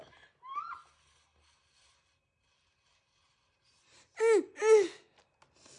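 A girl bursting out laughing twice through a mouthful of water, two loud sputtering bursts that spray the water out, followed by a brief hiss.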